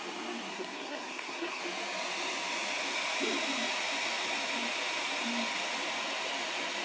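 Alfawise U30 Pro 3D printer printing: a steady hiss of its cooling fans with short, shifting tones from the stepper motors as the print head moves. The fans are the loud part; the motion itself is quiet.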